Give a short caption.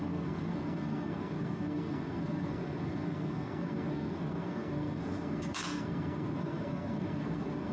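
A kitchen knife's tip tapping on a glass cutting mat while cutting pie dough.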